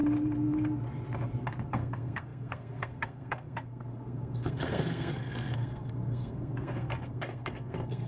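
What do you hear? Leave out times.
A voice imitating a two-note bell, 'ding-dong'.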